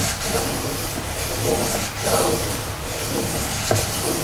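Steel knife blade stroked forward and back on a wet 800-grit Japanese waterstone: soft, repeated rasping swishes about every half second.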